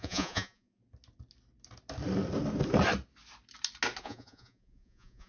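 Metal box cutter slitting the packing tape along the seam of a cardboard box, with scattered clicks and scrapes and one longer ripping run about two seconds in.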